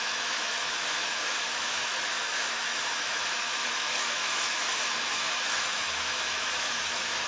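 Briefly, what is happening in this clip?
Electric heat gun blowing steadily: an even rush of hot air over a faint low motor hum, heating thin walnut strips so they soften and can be bent.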